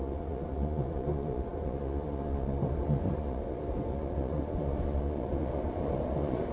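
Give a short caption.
Mitsubishi GTO-VVVF traction inverter of a Yokohama Municipal Subway 3000A train, heard from inside the car as it pulls away.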